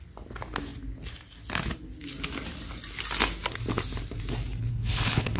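Plastic packet of cassava breadcrumbs crinkling and crackling as it is handled and the crumbs are poured out of it into a metal bowl.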